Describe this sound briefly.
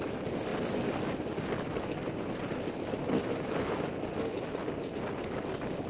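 Husqvarna WR300 two-stroke dirt bike engine revving up and down on a rocky trail, its pitch rising and falling again and again.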